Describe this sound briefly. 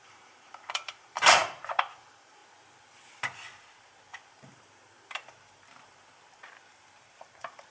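Stainless steel pressure cooker lid being unlocked, turned and lifted off the pot: scattered clicks and metal knocks.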